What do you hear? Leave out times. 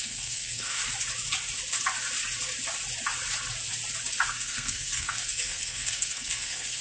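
Steady hiss of a lit gas stove burner.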